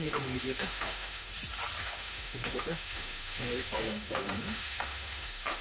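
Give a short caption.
Chopped onions and ground spices sizzling in oil in a stainless steel pan, stirred with a spatula that scrapes and clicks against the pan.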